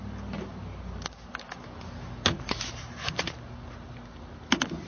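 Light knocks and clatter of a laptop being handled and set down on a glass tabletop, a few scattered knocks first and a sharper cluster near the end, over a low steady hum.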